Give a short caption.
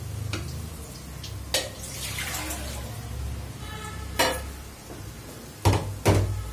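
Oil sizzling as egg chops deep-fry in a pan, with a metal slotted spoon scraping and knocking against the pan as they are turned and lifted out.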